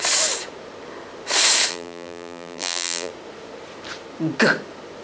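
A woman saying the isolated /f/ sound three times, each a breathy hiss about half a second long with no vowel after it, as a phonics demonstration of the letter f. Near the end come two short voiced /g/ sounds.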